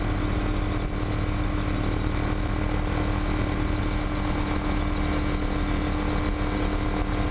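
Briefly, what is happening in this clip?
Small ultralight airplane's engine and propeller running at a steady speed while taxiing, with a strong low rumble under a steady engine tone.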